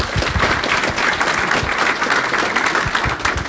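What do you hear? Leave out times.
An audience applauding in a room.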